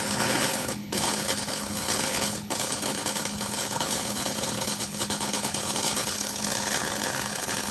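Electric arc welding on a steel truck frame: a steady crackling hiss from the arc that breaks off for a split second twice, about one and two and a half seconds in.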